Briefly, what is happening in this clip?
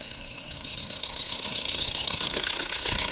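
Garden-railway model train running past: a small locomotive hauling a string of loaded wagons, wheels rattling over the track.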